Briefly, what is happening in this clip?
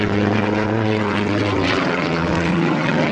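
Single-engine propeller aerobatic plane flying overhead, its engine and propeller making a steady drone.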